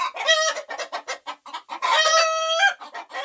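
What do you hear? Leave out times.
Hens clucking in quick short calls.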